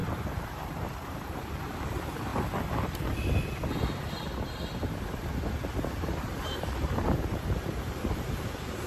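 Wind buffeting the microphone over the noise of street traffic. Faint brief high tones come through about three and a half seconds in.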